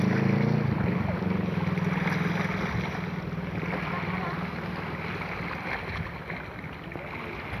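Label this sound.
boat engine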